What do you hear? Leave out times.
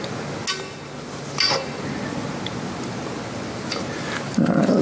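Small metal clicks and ticks of a steel pick and a small coil tension spring as the spring is hooked back onto its pin inside an optical dividing head's mechanism.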